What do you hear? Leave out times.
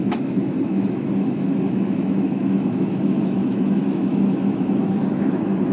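New York City Subway 4 train heard from inside a car as it pulls out of a station and speeds up into the tunnel.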